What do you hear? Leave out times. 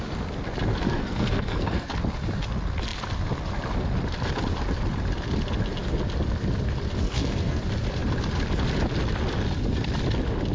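Wind rushing over the camera microphone during a fast mountain-bike descent, mixed with the rumble of tyres on dirt and dry leaves. Occasional knocks and rattles from the bike hitting bumps.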